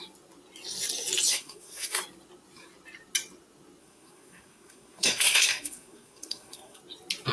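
Close-up eating sounds of a saucy seafood boil: wet sucking and smacking at the mouth, and a utensil clinking and scraping in a glass bowl of butter sauce. The loudest sound is a short burst about five seconds in.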